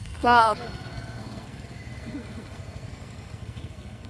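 A short spoken phrase in the first second, then a steady low rumble of outdoor background noise.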